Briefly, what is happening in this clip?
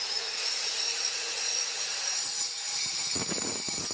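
A handheld electric disc cutter spins up to a high whine.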